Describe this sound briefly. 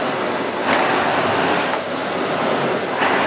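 Vax VCC-08A commercial tub vacuum cleaner switched on with a click.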